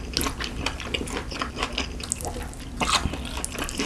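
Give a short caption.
Close-miked eating: wet chewing and mouth smacks on fried chicken and spicy stir-fried noodles, with a few louder slurps of noodles.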